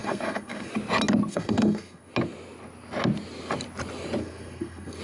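Metal hardware being handled at a wheelbarrow axle: a run of clicks and clunks as the nut and washer go on and an adjustable wrench is picked up, loudest in a cluster about a second and a half to one and a half seconds in.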